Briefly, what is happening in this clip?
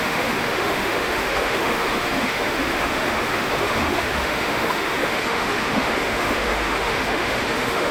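Mountain stream flowing steadily, an even rush of water with no breaks.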